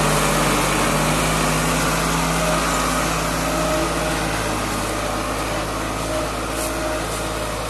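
New Holland 6510 4x4 tractor's diesel engine running steadily under load as it pulls a two-bottom mouldboard plough, slowly fading as the tractor moves away.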